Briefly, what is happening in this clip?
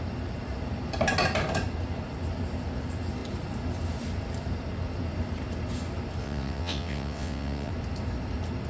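Utensil scraping diced cooked meats out of a bowl into a stockpot of beans: scattered light scrapes and clicks.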